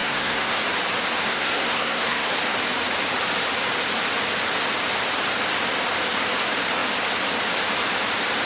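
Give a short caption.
A low, multi-step river waterfall spilling over rock ledges into a pool: a steady, even rush of falling water.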